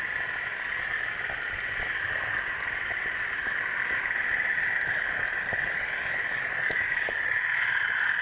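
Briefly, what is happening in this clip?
Sound unit in a 4mm-scale model Class 40 diesel locomotive playing the engine running sound, a loud, steady high-pitched drone, with scattered faint ticks.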